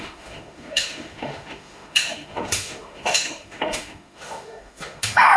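A shih tzu scrabbling at a blanket and the washing machine door with its paws, a string of short scratching sounds. About five seconds in comes one loud yelping bark that slides down in pitch: the dog's tantrum at its blanket being in the wash.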